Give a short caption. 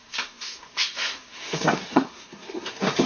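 A hardcover cookbook being handled and packed into a box.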